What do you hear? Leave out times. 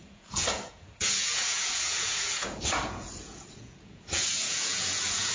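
Pneumatic cardboard groove-cutting machine working: a knock.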